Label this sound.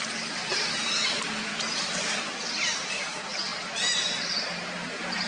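bird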